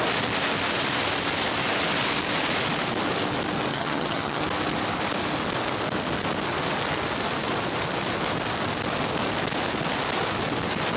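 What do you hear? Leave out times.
Steady rush of wind on the microphone of a moving motorcycle, with the bike's engine running underneath.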